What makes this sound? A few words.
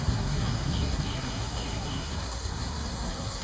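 bird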